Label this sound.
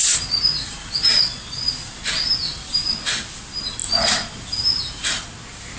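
crayon on paper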